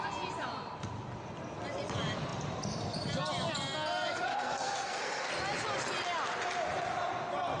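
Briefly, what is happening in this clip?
Basketball bouncing on a hardwood gym floor with players' voices in a large indoor hall.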